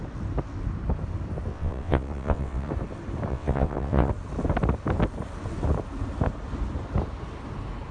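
Wind buffeting the microphone at the side window of a moving car, in many short, uneven gusts over the steady low rumble of the car on the road.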